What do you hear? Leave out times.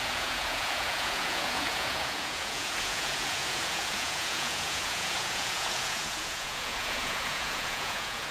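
Water spilling in a thin curtain over the rim of a stone wall and splashing into a shallow pond: a steady, even rush of falling water.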